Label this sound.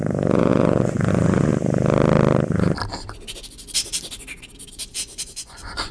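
growl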